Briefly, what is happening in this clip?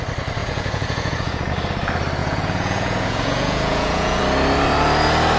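Ducati Scrambler Sixty2's air-cooled 399 cc L-twin engine pulling away from a stop.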